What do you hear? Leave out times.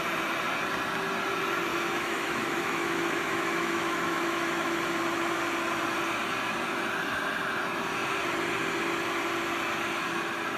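Oxy-Dry Workhorse upright vacuum cleaner running steadily as it is pushed over carpet, a constant motor hum with a steady whine.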